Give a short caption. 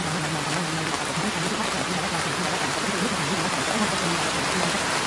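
Steady rain sound used as a subliminal masking track, with a faint voice underneath it carrying the hidden affirmations.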